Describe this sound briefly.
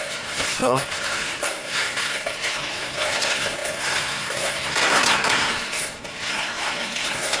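Coins clattering and jingling without a break on a coin pusher machine that is running on its own.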